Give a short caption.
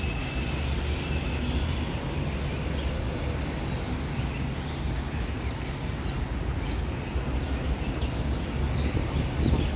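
Outdoor ambience: a steady low rumble, with small birds chirping over it.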